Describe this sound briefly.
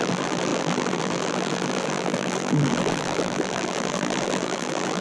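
A small trout stream running steadily over a riffle, a constant rush of water.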